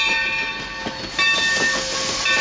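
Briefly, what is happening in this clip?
Steam locomotive hauling passenger coaches past at speed.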